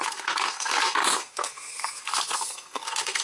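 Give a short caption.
Stiff clear plastic blister packaging and card being torn and pried apart by hand.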